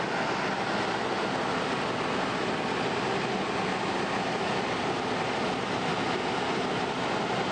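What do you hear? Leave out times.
Cessna 172's piston engine and propeller running steadily in flight, heard inside the cabin as a constant loud drone mixed with wind noise.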